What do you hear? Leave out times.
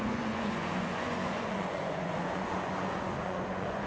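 Car engines revving at a drag strip start line.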